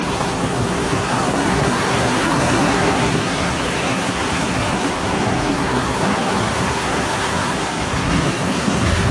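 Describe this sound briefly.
Ocean surf breaking and washing around a boat stranded in the shallows, with wind buffeting the microphone.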